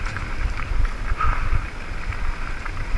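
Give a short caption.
Wind buffeting the microphone and the rattle and rumble of a mountain bike rolling fast down a rough dirt singletrack, uneven and gusting throughout.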